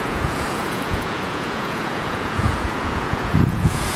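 Wind blowing across the microphone: a steady rushing noise with a few low buffets in the second half.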